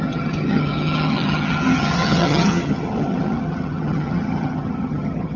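Two-stroke motorcycle engines running steadily on the road, with a rushing sound that builds about two seconds in and cuts off shortly after.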